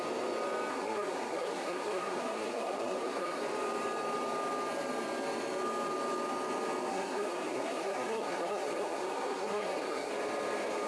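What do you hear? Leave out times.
Late-1980s Kirby Heritage 2 upright vacuum with the Rug Renovator carpet-shampoo attachment, running steadily as it works over the carpet. Its motor gives a steady high whine over a continuous rushing noise.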